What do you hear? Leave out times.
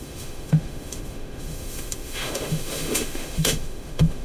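Cardboard trading-card boxes being handled by gloved hands: scattered light taps and clicks with bits of rustling as a box is lifted from the stack.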